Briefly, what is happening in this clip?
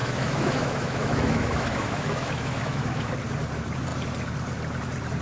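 A small river boat's engine running steadily at low speed, with water washing along the hull as the boat moves.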